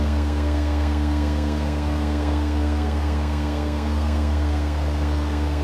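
Steady low electrical hum with a few held higher tones over an even hiss, unchanging throughout, with no distinct sounds from the drawing.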